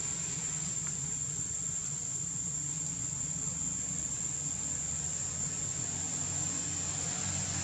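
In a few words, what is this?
vehicle engine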